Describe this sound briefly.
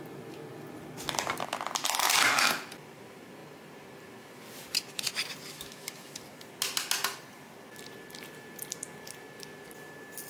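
Kitchen cooking sounds: utensils clicking against a plate and a frying pan over a steady low hum.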